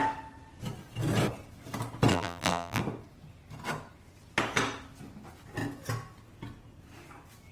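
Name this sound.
sheet metal parts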